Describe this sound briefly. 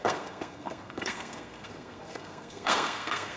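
Badminton rally.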